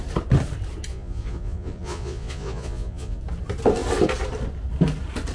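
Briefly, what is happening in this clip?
Cardboard being handled and laid down, with scattered rustles and scrapes and a few sharp thuds.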